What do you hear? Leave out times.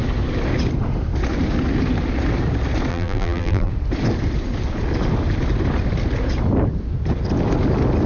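Wind buffeting a GoPro's microphone during a fast mountain-bike descent, a loud steady rumble mixed with the bike's tyres running over a dirt trail. The noise drops out briefly several times.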